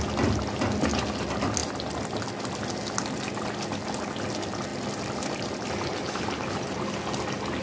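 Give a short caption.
Thick palm-oil stew simmering in a pot, a steady bubbling crackle of many small pops.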